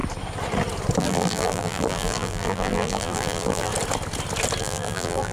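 Live catfish and water tipped from a scoop net into a plastic bucket with a splash about a second in, followed by scattered small knocks and slaps as the fish flap inside the bucket.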